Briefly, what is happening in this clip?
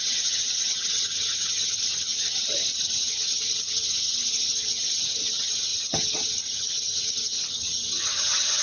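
Chopped vegetables sizzling in oil in an aluminium kadhai.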